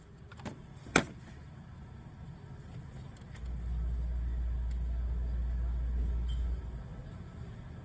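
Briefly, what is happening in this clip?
Tools and parts being handled.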